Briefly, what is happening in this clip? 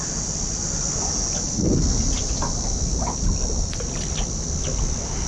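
Steady high-pitched insect drone, with a few low thumps and small clicks from handling on the boat.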